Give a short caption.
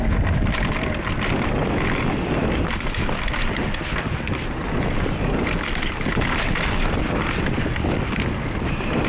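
Wind buffeting an action camera's microphone over the clatter of a mountain bike (a Specialized Kenevo) running fast down a rough dirt trail: tyres on dirt and frequent small knocks and rattles from the bike over bumps.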